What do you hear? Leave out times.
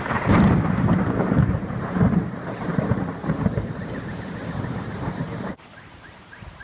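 Thunder during a heavy rainstorm. Rain hisses steadily.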